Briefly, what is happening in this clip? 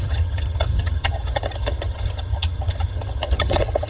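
Small clicks and scrapes of wire ends being pushed into a variable frequency drive's screw terminal block and a screwdriver tightening the terminal screws.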